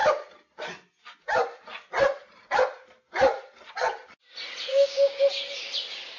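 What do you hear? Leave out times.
A run of different animal calls, one after another.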